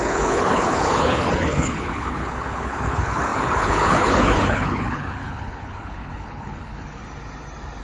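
Cars passing close by on a town street: tyre and engine noise swells and fades twice, the second pass loudest about four seconds in, then settles into quieter background traffic.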